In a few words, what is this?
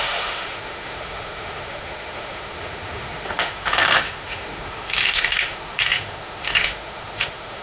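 frying food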